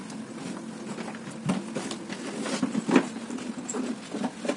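Handling noise as a black quilted travel bag is pulled down from the top of a wall cabinet: a series of rustles and light knocks, the sharpest knock about three seconds in, over a steady low hum.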